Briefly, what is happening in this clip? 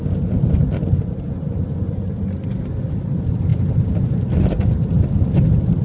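Mini Cooper S Mk.II automatic at speed, heard from inside the cabin. Its turbocharged four-cylinder engine runs steadily under a heavy rumble of road and tyre noise.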